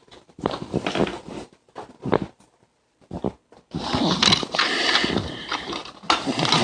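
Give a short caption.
Hands handling a plastic DVD case and its disc: irregular clicks, taps and rustling as the case is opened and the disc is lifted out.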